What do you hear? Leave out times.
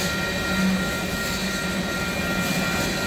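Covered hopper cars of a Union Pacific freight train rolling steadily past: a continuous rumble of steel wheels on rail, with a thin steady whine above it.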